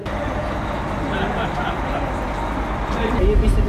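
Tour bus engine running with a steady rumble, heard inside the cabin under passengers' voices. The low rumble grows heavier about a second before the end.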